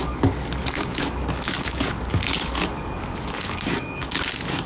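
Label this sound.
slime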